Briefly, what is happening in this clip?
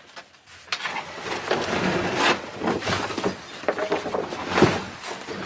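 Handling noises in a small room: a woven plastic sack rustling and crinkling, with scattered knocks and clinks as things are moved about.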